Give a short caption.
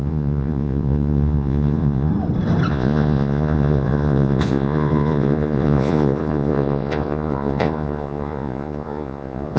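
Zierer steel roller coaster train rumbling along its track.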